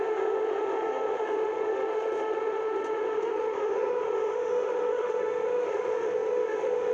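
Thousands of conch shells (shankha) blown together in unison: a dense, steady drone of many held tones.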